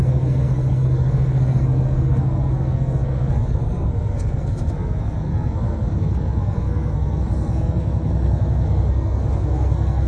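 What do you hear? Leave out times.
Cab noise of an 18-wheeler semi truck cruising on a highway: a steady diesel engine drone under road noise.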